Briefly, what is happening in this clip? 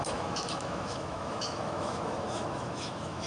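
Threaded aluminium parts of a fire piston being screwed together by hand.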